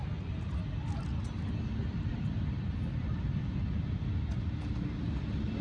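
Low rumble of a jet aircraft, growing slowly louder.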